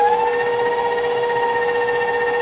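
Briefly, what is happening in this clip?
Stand mixer motor starting up.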